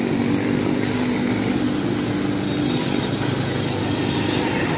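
A motorcycle engine running steadily, its hum slowly fading out about halfway through, over general street noise.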